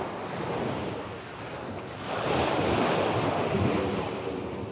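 Surf washing onto a pebble beach, swelling a little over two seconds in and fading again near the end, with wind buffeting the microphone.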